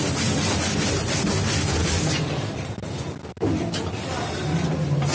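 Blackboard eraser rubbed back and forth across a chalkboard in quick repeated strokes, wiping it clean; the rubbing dies away about two and a half seconds in.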